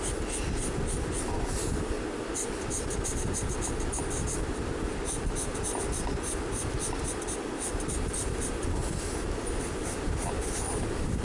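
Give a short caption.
Light green colour pencil scratching on paper in quick, repeated hatching and cross-hatching strokes, shading a leaf.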